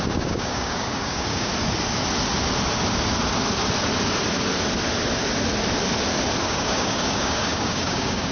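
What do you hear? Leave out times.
Ocean surf breaking and washing up a sandy beach.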